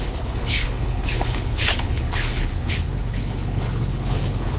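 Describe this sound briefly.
Plastic packaging rustling and crinkling in a plastic shopping basket as it is carried, in short irregular bursts, over a steady low hum.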